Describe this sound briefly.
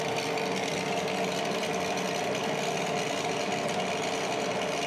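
Monarch engine lathe taking a heavy roughing cut in 4140 steel with a carbide insert: a loud, harsh, brutal cutting noise over the steady hum of the spindle drive.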